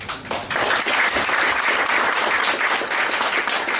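Audience applauding. It starts with a few scattered claps and fills out into steady applause within the first second.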